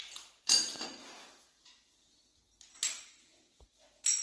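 Handling noise from a hand shower's flexible hose and its metal fittings: four sharp clatters with a faint metallic ring, the loudest less than a second in.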